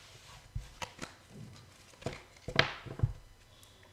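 Tarot cards slid across a cloth-covered table and gathered up, then a series of sharp taps and clicks as the cards are squared and handled, the loudest a little before three seconds in.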